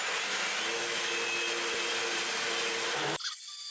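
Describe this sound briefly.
A D3542 1450 kV outrunner brushless motor drives a 3D-printed RC jetboat's water jet under heavy load while the boat is held in place. It makes a loud rush of churned water with a high, steady whine.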